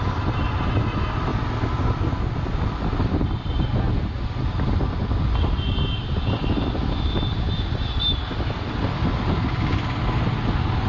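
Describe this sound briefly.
Motorcycle engine running under way, with wind rushing over the microphone and the noise of town traffic around it. Other vehicles' horns honk several times in the background.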